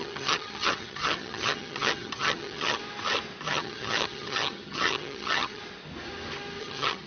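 A small blade scraping along a glued split-bamboo rod blank in quick, even strokes, about two to three a second, taking the dried glue off its surface.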